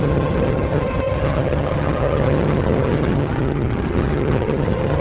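FPV quadcopter's motors and propellers buzzing in flight, the pitch sinking a little past the middle and climbing again near the end as the throttle changes.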